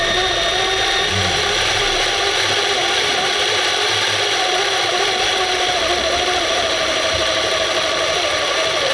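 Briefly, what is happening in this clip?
Steady machinery hum heard underwater, with a whine whose pitch wavers up and down.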